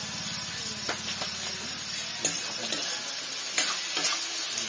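Food sizzling in a hot wok on a gas stove, with a few sharp knocks and scrapes of a utensil against the pan. A low hum underneath dies away about halfway through.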